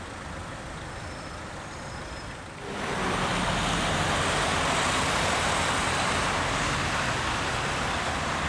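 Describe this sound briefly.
Electric tram pulling into a stop and halting at the platform, with a steady hum and hiss from its running gear and street traffic behind.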